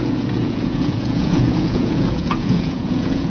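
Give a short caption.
Suzuki Jimny's four-cylinder petrol engine running steadily as the vehicle crawls over a rough, stony forest track, with a few short knocks and rattles from the body over the bumps.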